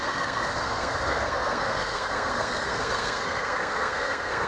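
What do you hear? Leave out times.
Boeing 777-300ER's GE90 turbofan engines running while the jet taxis: a loud, steady jet rumble with a whine over it.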